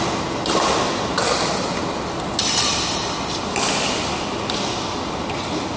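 Badminton rally: several sharp racket strikes on the shuttlecock and shoe squeaks on the hard court floor, each echoing in the large hall. The loudest strike comes about two and a half seconds in, with a brief high ring.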